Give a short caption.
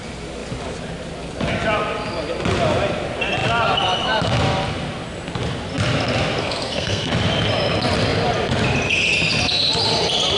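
Basketball game on a hardwood gym court: a ball bouncing, amid players' and spectators' voices around the hall.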